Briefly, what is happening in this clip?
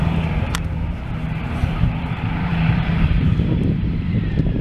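WWII fighter planes' piston engines running steadily as the planes taxi, a red-tailed P-51 Mustang among them.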